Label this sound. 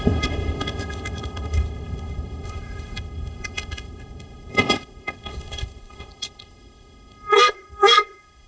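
car horn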